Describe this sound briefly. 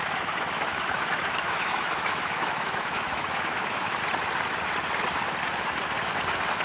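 Hundreds of catfish thrashing and splashing at a pond's surface in a feeding frenzy over pellet feed, a steady, dense splashing of water.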